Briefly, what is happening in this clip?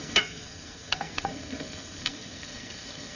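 Sliced onion and spiralized apple sizzling in oil in a cast iron skillet, stirred with metal tongs that click sharply against the pan a few times.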